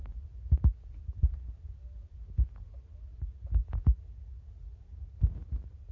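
Handling noise on a handheld microphone: a low rumble with scattered sharp knocks and clicks, then a dense burst of loud crackling and rustling for about a second near the end.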